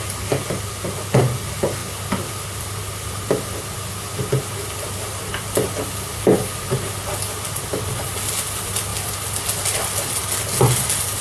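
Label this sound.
frying pan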